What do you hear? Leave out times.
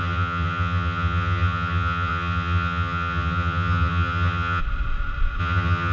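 Wind rushing and buffeting over the action camera's microphone on a fast downhill bike ride, with gusts swelling irregularly. Under it, a steady hum from the mountain bike's knobby tyres rolling on asphalt.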